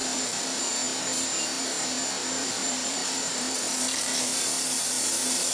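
Steady machinery hum and hiss beside a wire butt-welding machine, growing louder and hissier about three and a half seconds in.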